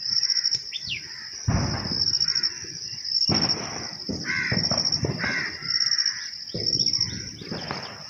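Crows cawing over a steady, high-pitched pulsing chirr, with a few sudden low thumps: one about one and a half seconds in, others near the middle and near the end.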